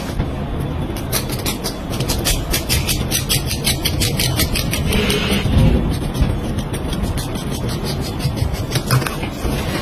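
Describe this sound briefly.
Knife filleting a whole salmon.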